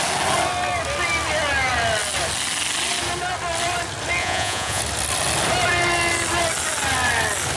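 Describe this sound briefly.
Demolition derby cars' engines running and revving, mixed with crowd voices and shouting.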